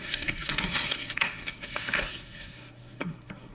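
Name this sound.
paper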